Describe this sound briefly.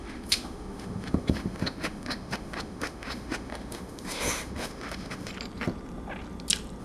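Chewing and crunching of stir-fried chicken and vegetables, with scattered sharp clicks and taps throughout.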